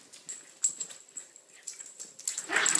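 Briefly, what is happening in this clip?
A Chiweenie and a Rat Terrier–Chihuahua mix play-fighting on a bed: scuffling in the bedding mixed with small-dog play noises, in irregular bursts.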